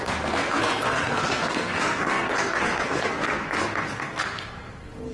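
Audience applauding, the clapping thinning out into a few separate claps and stopping near the end.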